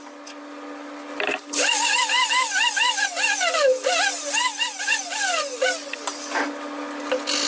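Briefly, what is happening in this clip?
Sanding and stripping at a ding on the fiberglass-and-epoxy rail of an EPS surfboard.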